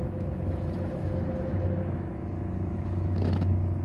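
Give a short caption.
Steady drone of a boat engine running on the water, its pitch unchanging throughout.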